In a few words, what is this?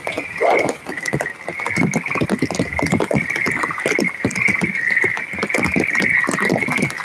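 frog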